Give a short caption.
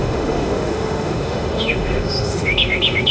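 Songbirds calling over a steady low rushing background.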